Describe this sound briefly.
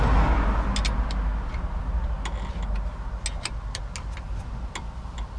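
Cars passing several times, each swelling and fading, over a low rumble, with scattered light metallic clicks and clinks from a hand tool working the rear brake caliper bolts.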